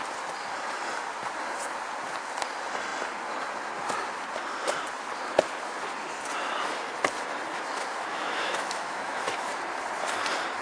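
Footsteps on a dirt forest path, soft and irregular, with occasional sharper clicks and ticks.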